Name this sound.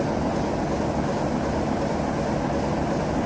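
diesel locomotive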